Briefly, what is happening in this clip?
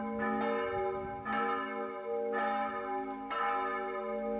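Church bells ringing a full peal from the tower: a steady, unbroken run of strokes, with the bells' tones overlapping and humming on between strikes.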